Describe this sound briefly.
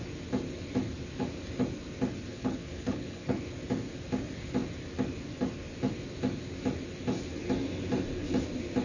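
Cat lapping water from the thin stream of a reverse-osmosis drinking-water faucet.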